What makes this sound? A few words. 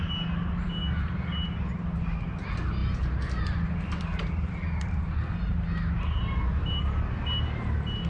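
reversing alarm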